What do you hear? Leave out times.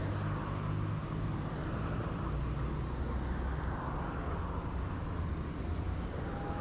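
Road traffic: steady engine and tyre noise of cars.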